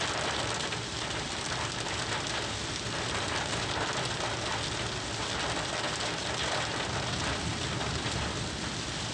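Heavy rain pelting the windscreen and roof of a Suzuki Alto 800, heard from inside the cabin: a dense, steady hiss of countless drops over a low rumble from the moving car.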